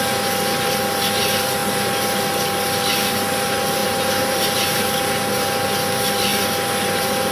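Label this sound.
machine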